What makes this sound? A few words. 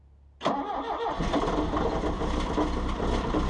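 excavator engine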